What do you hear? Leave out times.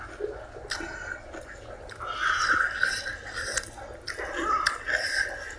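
Close-up chewing and wet mouth sounds of a person eating chicken feet and rice by hand, with small scattered clicks.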